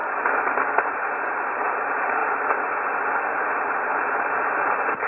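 Steady shortwave hiss from a WebSDR receiver tuned to 14240 kHz upper sideband on the 20-metre band, with no signal on the frequency: open band noise through the narrow single-sideband filter.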